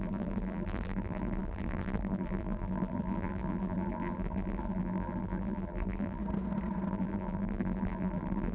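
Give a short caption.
Steady rumbling hum of a bicycle rolling along a tarmac path, picked up through a camera mounted on the bike, with a few short knocks from bumps in the path.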